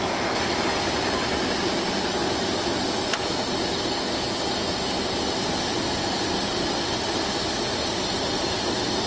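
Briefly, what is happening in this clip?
Diesel locomotive under power, heard from inside its cab: a steady engine drone mixed with running noise as it moves along the line, with a few faint clicks.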